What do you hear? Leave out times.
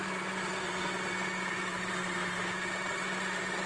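Countertop blender motor running at a steady speed, grinding raw rice grains with milk into a fine liquid.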